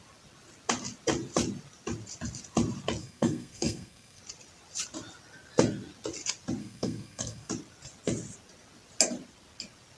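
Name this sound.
dove pecking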